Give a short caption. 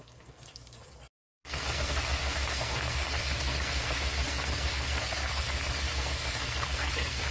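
Chicken pieces sizzling in deep-frying oil, a steady crackling hiss.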